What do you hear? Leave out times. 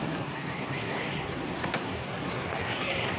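Tropical forest ambience.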